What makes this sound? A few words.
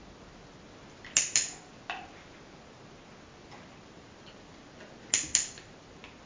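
clicker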